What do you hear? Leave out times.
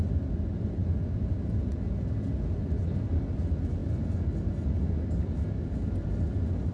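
Boeing 737-800's CFM56-7B jet engines at takeoff thrust, heard inside the cabin during the takeoff roll: a loud, steady low roar mixed with runway rumble.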